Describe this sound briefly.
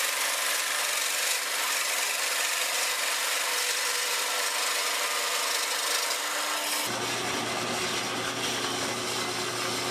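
Drill press running with a 3-inch Forstner bit boring a deep hole into a wooden block: a steady cutting noise over the motor's hum.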